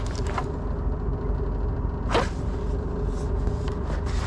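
A vehicle's engine runs with a steady low rumble while it moves slowly along a rough dirt track, with small rattles and clicks from the ride. A single sharp knock about halfway through is the loudest sound.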